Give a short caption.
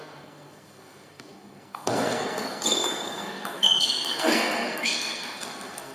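Table-tennis rally: a celluloid ball clicks back and forth off rubber paddles and the tabletop in quick, irregular succession. Three louder stretches carry short high squeaks.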